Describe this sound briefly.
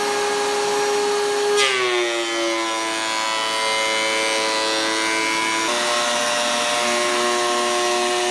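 DeWalt DW735 thickness planer running with a steady high whine.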